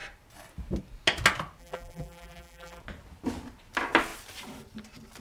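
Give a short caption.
Small hard objects being handled and set down with scattered clicks and knocks.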